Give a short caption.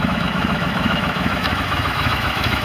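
2008 Yamaha Road Star's air-cooled V-twin idling steadily.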